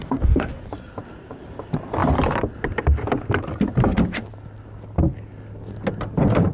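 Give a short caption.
A string of knocks, clunks and rattles as hounds are unhooked and let off the truck.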